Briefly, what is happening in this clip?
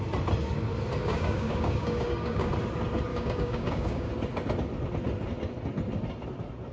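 JR 115 series electric multiple unit passing, its wheels clacking over the rail joints.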